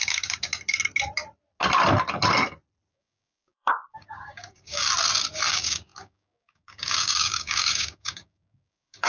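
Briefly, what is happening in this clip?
Plastic and wooden toy cutting-fruit handled up close: quick clicks and knocks of the hard pieces, and a couple of longer rasping tears as velcro-joined halves are pulled and cut apart with a wooden toy knife.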